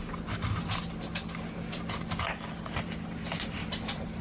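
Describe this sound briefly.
Scattered light clicks, rustles and knocks of food being handled and prepared in a kitchen.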